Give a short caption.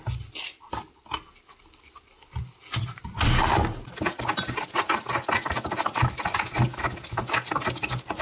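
Rusty metal parts of an antique bread cutter being handled and taken apart by hand.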